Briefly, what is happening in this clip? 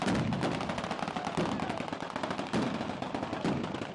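A street firecracker barrage (a southern Italian festival batteria) going off: a dense, rapid, machine-gun-like string of bangs and crackles.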